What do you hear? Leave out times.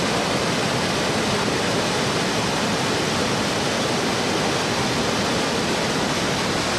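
Waterfall.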